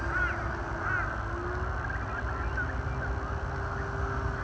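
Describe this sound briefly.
E-flite T-28 Trojan RC plane's electric motor and three-blade propeller droning in flight, its pitch drifting slowly up and down as the plane circles.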